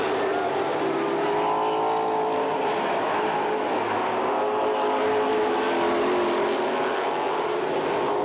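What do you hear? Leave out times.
Pack of late model stock cars racing around a short oval, their V8 engines at racing speed. Several engine notes rise and fall together as the cars go down the straights and through the turns.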